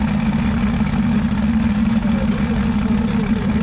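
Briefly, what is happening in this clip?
Twin methanol-fuelled engines of a light modified pulling tractor idling steadily.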